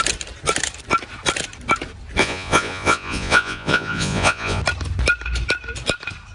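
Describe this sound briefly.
A new composite baseball bat, being broken in, hitting balls at full power.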